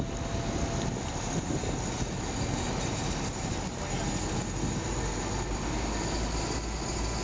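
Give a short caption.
Volkswagen Schwimmwagen Typ 166's air-cooled flat-four engine running steadily while the amphibious car is under way on water, heard from inside the car as a loud, even drone.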